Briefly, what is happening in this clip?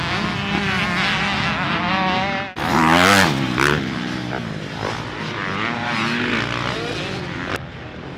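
Several motocross dirt bike engines revving on a dirt track, their pitch rising and falling with throttle and gear changes.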